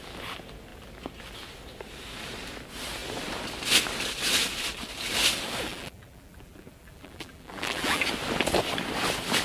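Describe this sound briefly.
Irregular rustling and scraping handling noises.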